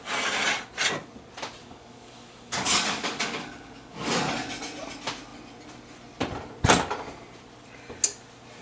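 A cast iron baking dish is lifted off an electric stovetop and slid into an oven. Several short scrapes and rubs of the pan and the oven rack come first, then one sharp clunk as the oven door shuts, about three quarters of the way through.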